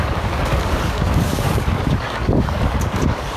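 Wind buffeting the microphone, a steady low rumble, with two short knocks in the second half.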